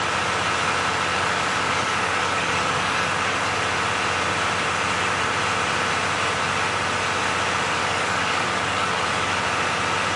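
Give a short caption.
KiHa 181 series diesel railcar's DML30HSC V12 diesel engines idling steadily at a standstill, a constant low engine note with a steady high-pitched tone above it.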